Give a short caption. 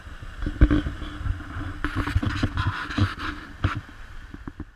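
Off-road SUV engine revving hard as it drives through deep mud.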